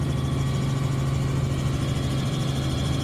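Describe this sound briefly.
Helicopter cabin noise in flight: a loud, steady drone of engine and rotor heard from inside the cabin.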